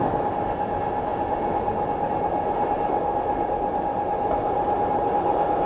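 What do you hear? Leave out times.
Diesel train running steadily along the track: an even rumble with a constant high whine held at one pitch throughout.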